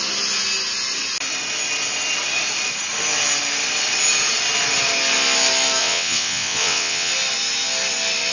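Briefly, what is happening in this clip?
Handheld Maktec circular saw running under load, its blade cutting through a thick wooden plank with a steady, even sound.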